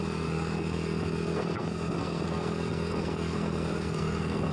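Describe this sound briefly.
Motorcycle engine running steadily at cruising speed, heard from the rider's position.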